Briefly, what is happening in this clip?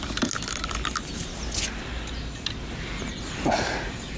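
Scattered light clicks and rustles of fishing tackle being handled.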